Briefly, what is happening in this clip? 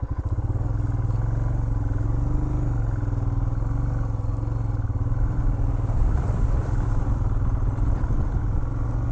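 Royal Enfield Himalayan's 411 cc single-cylinder engine running steadily as the motorcycle rides along a dirt track.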